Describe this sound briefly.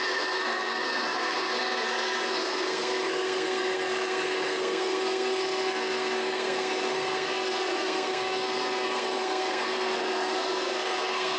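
1993 Hoover Legacy Supreme upright vacuum cleaner's 7.3-amp motor running at full speed on the hose and upholstery tool, a steady whine.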